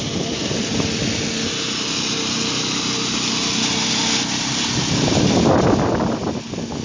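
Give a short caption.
Small petrol engine of a concrete vibrator running steadily, with concrete pouring from a pump hose onto the rebar slab.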